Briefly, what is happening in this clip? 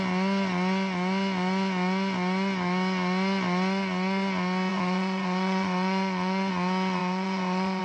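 Stihl 382 two-stroke chainsaw running at high revs as it rips lengthwise through a squared timber.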